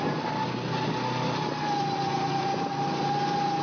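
Go-kart engine running steadily while the kart drives around the track, with a steady high whine held over the engine noise.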